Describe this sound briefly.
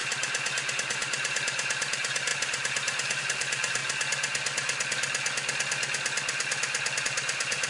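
Model vertical twin-cylinder steam engine running on compressed air, its exhaust beating in a rapid, steady stream of chuffs as it drives an oversized 5-inch boat propeller on its shaft.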